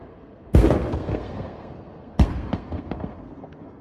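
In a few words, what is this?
fireworks cake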